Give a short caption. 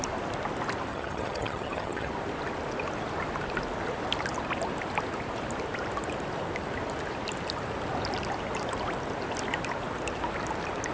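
River current flowing steadily, an even rush of moving water.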